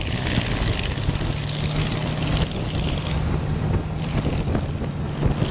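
Motor vehicle driving at cruising speed on a paved road: a steady low engine drone under a hiss of wind and road noise, the hiss easing briefly around the middle.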